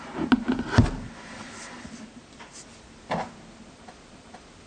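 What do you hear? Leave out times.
Handling sounds on a desk.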